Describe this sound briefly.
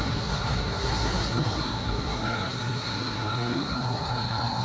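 Vertical wind tunnel running: the fans and the rushing air of the flight chamber make a steady loud rush with a high-pitched whine held over it.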